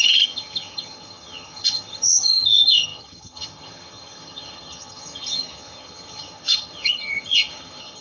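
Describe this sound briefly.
Tledekan gunung singing.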